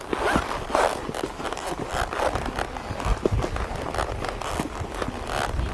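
A horse walking along a dirt trail: quiet, irregular hoof crunches and scuffs, with faint rustling.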